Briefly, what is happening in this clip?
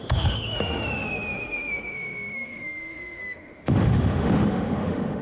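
Aerial firework shells going off close to the launch site.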